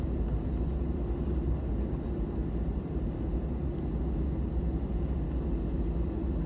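Steady low rumble of a jet airliner's cabin as the plane rolls off the runway after landing, its engines at idle.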